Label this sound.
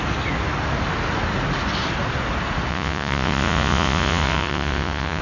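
jet airliner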